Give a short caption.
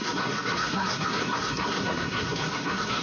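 Scratch-off lottery ticket being scraped with a small metal scratcher.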